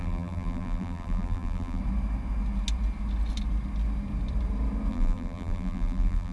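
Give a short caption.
BMW E92 M3's 4.0-litre V8 pulling through the gears, its pitch rising and falling.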